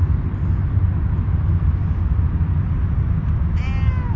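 A cat gives one short meow, falling in pitch, about four seconds in, over a steady low rumble.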